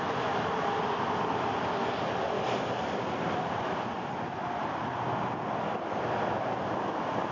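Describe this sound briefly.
Airbus A330-900's Rolls-Royce Trent 7000 jet engines running at low power as the airliner taxis, a steady rushing engine noise.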